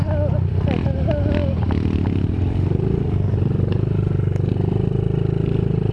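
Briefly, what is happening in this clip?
Honda CRF50F's small single-cylinder four-stroke dirt bike engine running as it is ridden, revs rising and falling.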